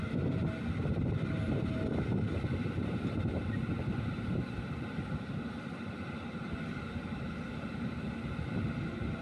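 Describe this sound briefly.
Caterpillar E120B hydraulic excavator's diesel engine running steadily under load as it digs and swings bucket loads of soil into a dump truck.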